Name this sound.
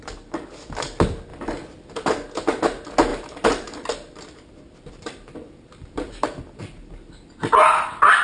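dog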